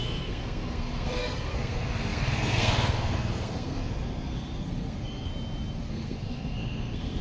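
Roadside traffic noise with a steady rumble. A vehicle passes close, swelling and fading about three seconds in, and a couple of short horn toots sound early on.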